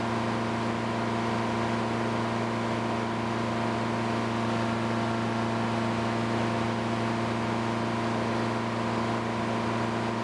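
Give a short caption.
The engine powering a belt-driven circular sawmill runs at a steady speed, with the large saw blade spinning free and not cutting: an even mechanical hum that holds the same pitch throughout.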